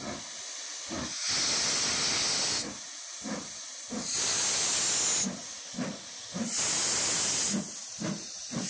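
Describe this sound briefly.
LMS Stanier Black 5 steam locomotive getting under way.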